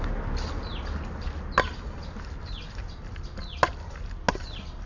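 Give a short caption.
Metal spoon clinking against a stainless steel bowl as sliced pork is tossed in its marinade, with a few sharp clinks spread out among softer scraping and squelching. Birds chirp with short falling notes in the background.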